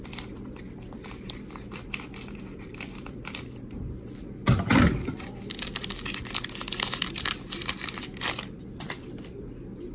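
Wrapper of a soccer card pack crinkling and tearing as it is opened, with scattered crackles throughout and one louder rustle about four and a half seconds in.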